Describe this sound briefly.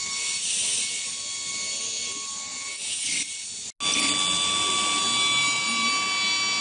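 Handheld electric power tool, drill-like, running with a steady high whine.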